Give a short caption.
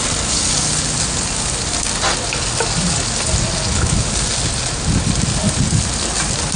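Sauced pork ribs sizzling on a hot grill grate: a steady crackling hiss with scattered sharp pops.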